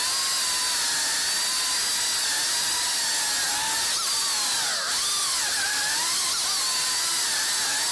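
FPV quadcopter's brushless motors and propellers whining loudly, the pitch dipping and climbing again with each throttle change.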